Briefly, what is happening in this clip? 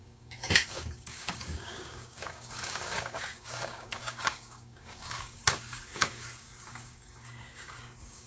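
Clear plastic protective cover being peeled back off the sticky adhesive of a diamond painting canvas, with the canvas pressed flat by hand.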